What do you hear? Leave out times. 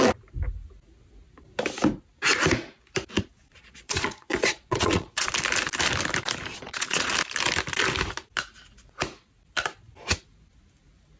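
Hands unboxing and handling packaging and products: a string of sharp taps and thunks on a cardboard shipping box and plastic cases, with several stretches of tearing and crinkling packaging and a few short pauses between them.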